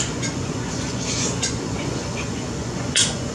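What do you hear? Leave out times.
Close-miked eating of boiled shrimp: scattered sharp clicks and smacks as shrimp is picked out of a glass baking dish and bitten.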